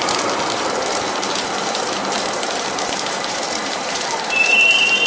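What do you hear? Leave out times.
Metro Gold Line light-rail train arriving through steady rain, its running and wheel noise growing as it draws into the platform.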